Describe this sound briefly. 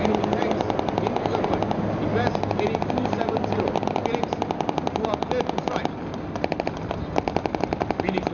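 Super Puma helicopter hovering and flying off.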